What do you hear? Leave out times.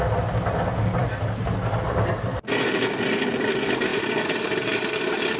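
Commercial potato peeler running with water: its motor hums steadily while waste water pours out of the drain below.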